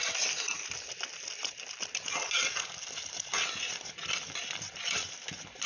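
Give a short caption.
Slotted spatula stirring and scraping thick semolina-and-egg halwa around a steel pot, in repeated irregular strokes, over a steady sizzle of the halwa cooking in ghee.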